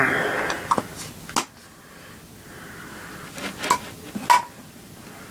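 A brief falling vocal sound, then a few sharp clicks and knocks from small objects being handled, the loudest about four and a half seconds in.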